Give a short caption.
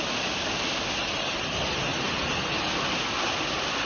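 Bowl-type bucket conveyor and the packing machinery around it running: a steady, even rattle and hiss with no distinct beat.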